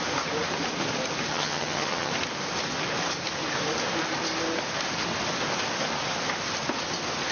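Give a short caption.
Heavy rain mixed with small hail falling on a concrete patio and gravel: a steady, dense hiss with many fine ticks of individual impacts.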